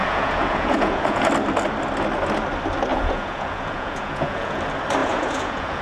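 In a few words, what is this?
vehicle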